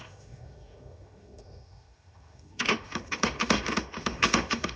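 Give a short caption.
Hand screwdriver driving screws that fasten a circuit board into a treadmill's plastic housing, giving several spells of quick clicking as the screws are turned, with quieter handling between them.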